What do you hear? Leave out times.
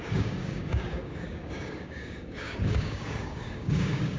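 Dumbbell snatches.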